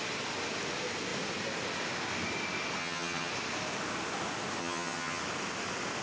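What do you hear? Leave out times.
Loud, steady rushing and splashing of water in an indoor water park, with no break or change.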